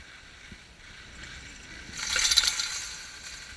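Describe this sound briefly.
Skis sliding over snow while towed uphill on a T-bar lift, a steady soft hiss.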